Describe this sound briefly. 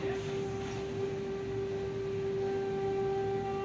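Corrugated cardboard production line with its automatic paper splicer running: a steady machine drone with one strong constant hum and several fainter steady whines, broken by a few short knocks.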